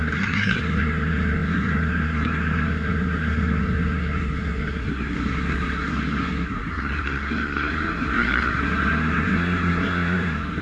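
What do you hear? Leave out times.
2004 Honda CRF250R's single-cylinder four-stroke engine under way at moderate speed, the revs rising and falling several times with throttle and gear changes.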